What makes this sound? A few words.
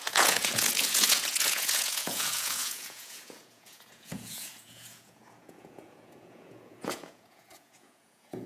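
packaging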